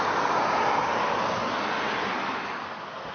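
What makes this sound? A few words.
jet engine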